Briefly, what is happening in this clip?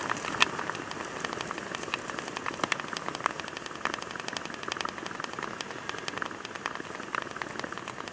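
Yamaha YZF600R Thundercat's inline-four engine pulling away.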